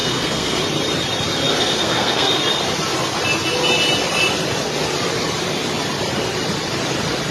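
Traffic on a flooded street: motorcycle engines running and water washing under their wheels as a steady noisy wash, with faint high tones briefly about three and a half seconds in.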